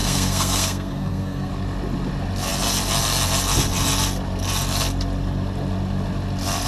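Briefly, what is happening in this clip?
A fishing boat's engine running with a steady low hum.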